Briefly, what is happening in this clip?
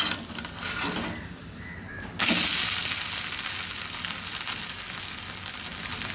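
A wheat adai frying in oil on a hot tawa: a low sizzle with a few light clicks and scrapes of a steel spatula.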